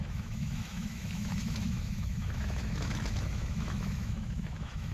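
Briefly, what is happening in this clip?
Heavy wind buffeting on the microphone of a moving mountain bike's camera, with scattered clicks and rattles from the bike and its tyres running over the trail.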